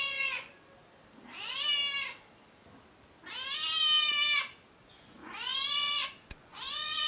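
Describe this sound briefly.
Domestic cat meowing over and over.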